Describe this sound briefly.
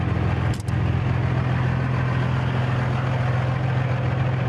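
Semi truck's diesel engine idling steadily.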